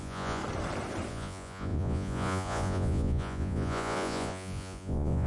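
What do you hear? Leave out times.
Skis carving down a groomed piste.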